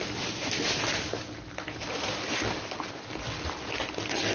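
Gift wrapping paper rustling, crinkling and tearing as a present is unwrapped by hand, with louder rips about two and a half seconds in and again near the end.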